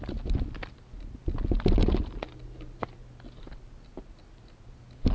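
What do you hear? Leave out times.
Motobecane Fantom Cross bicycle rolling slowly over bare rock and loose gravel.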